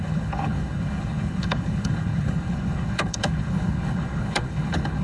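Flathead screwdriver tip clicking against the plastic tabs of a Dodge Ram side-mirror puddle-light housing as it is pried, working a tab over a plastic piece: three sharp clicks close together about two and a half seconds in, another a little over a second later, and one more near the end, over a steady low hum.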